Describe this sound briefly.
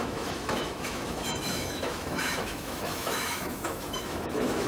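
NYC Subway 3 train running through a tunnel, heard from inside the car: a steady loud rumble of wheels on track with rapid clicking over rail joints, and a few short high squeals from the wheels.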